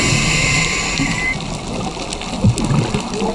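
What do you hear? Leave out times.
A scuba diver breathing through a regulator underwater.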